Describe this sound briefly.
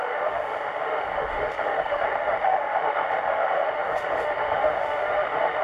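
An FM transceiver's speaker hissing with the weak, noisy signal of a distant 2 m Echolink node, received with the low-noise amplifier switched off.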